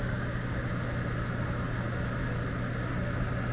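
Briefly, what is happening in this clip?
Air handler blower running steadily: a constant low hum with an even rush of air.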